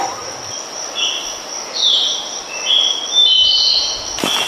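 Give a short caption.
A steady high-pitched drone of insects calling in the forest.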